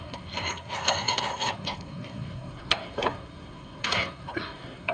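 Metal-on-metal clinking and scraping as the pitman arm nut is spun onto the pitman shaft by hand and a steel socket is fitted over it. There are a few sharp clinks with a short ring about three and four seconds in.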